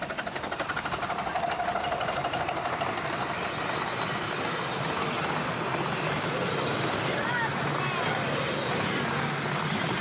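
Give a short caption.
A miniature steam locomotive built as a GCR 8K-class 2-8-0, with its passenger train, approaching from a distance and growing steadily louder.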